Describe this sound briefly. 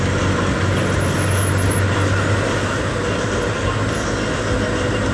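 Bus engine running with road noise, heard from inside the cab while driving: a steady, low drone.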